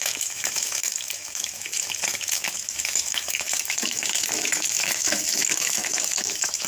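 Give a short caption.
Hot oil sizzling and crackling in a frying pan as a dulong and egg omelette shallow-fries: a steady hiss dense with small pops.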